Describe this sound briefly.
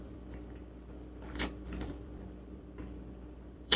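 Close-miked eating sounds: irregular short clicks and smacks of chewing.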